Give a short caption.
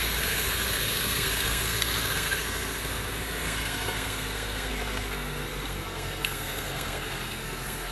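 Car engine and road noise heard from inside the cabin as the car drives slowly, a steady low hum throughout.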